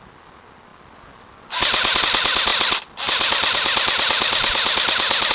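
Airsoft rifle firing on full auto: two long bursts of rapid, evenly spaced shots. The first starts nearly two seconds in, and the second follows after a brief break.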